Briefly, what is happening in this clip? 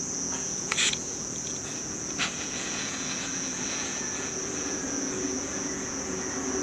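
Steady, high-pitched insect drone running throughout.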